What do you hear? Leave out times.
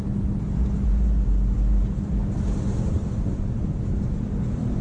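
Steady low mechanical hum over a constant rumble, unchanging throughout, with a few faint brief ticks.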